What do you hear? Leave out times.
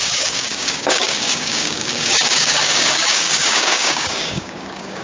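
Plastic trash bag rustling and crinkling, with scattered knocks and clicks as hands dig through dumpster contents.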